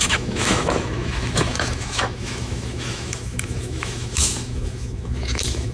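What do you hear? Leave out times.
Knife blade slicing through a sheet of paper.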